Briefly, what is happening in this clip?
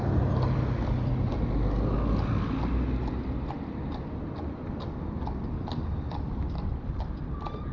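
Road bike rolling along a paved path, heard through a handlebar-mounted camera.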